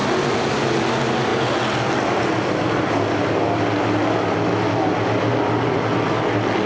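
Engines of a field of dirt-track race cars racing around the oval: a loud, steady drone of several engines whose pitches overlap and drift.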